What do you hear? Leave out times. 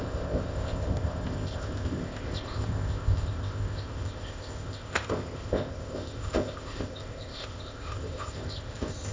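Chickens clucking in the background over a steady low rumble, with scattered light clicks and taps.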